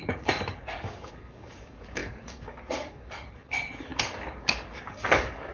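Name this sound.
plastic parts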